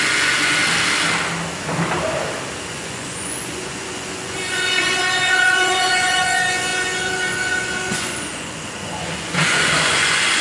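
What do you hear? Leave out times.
Masterwood Project 300 V2 CNC router machining a wood panel: a loud, steady cutting and running noise.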